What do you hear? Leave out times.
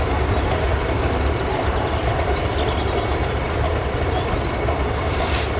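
Class 31 diesel locomotive's English Electric V12 engine running with a steady drone and a thin high whine.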